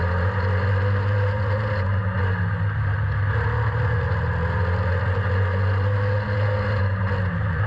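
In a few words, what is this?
race car engine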